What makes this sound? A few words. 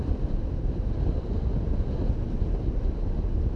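wind noise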